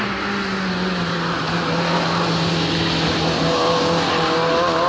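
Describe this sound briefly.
Fiat Seicento rally car's small four-cylinder petrol engine being driven hard, revs rising and falling as it works through the course. It grows louder as the car comes close and passes.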